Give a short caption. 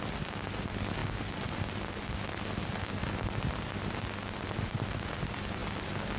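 Crackling hiss with many scattered clicks over a steady low hum, typical of the surface noise of an old optical film soundtrack.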